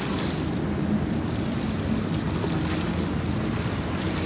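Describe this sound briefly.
Steady low drone of a Landing Craft Utility's diesel engines running at cruising speed, with wind and water noise.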